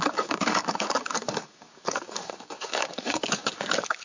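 Hot Wheels blister pack torn open by hand: a quick run of crackling, tearing and clicking from the cardboard card and plastic bubble, with a short pause about halfway.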